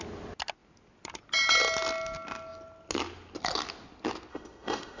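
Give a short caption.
A couple of sharp clicks.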